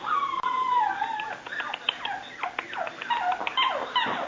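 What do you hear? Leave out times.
Cocker Spaniel puppies whimpering and yipping.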